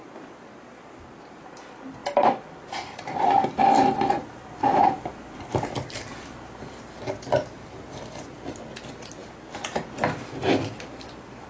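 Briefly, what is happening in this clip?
Irregular plastic clicks, knocks and rattles as a rebuilt Dyson V10 battery cell pack is pushed and fitted by hand into its plastic battery case.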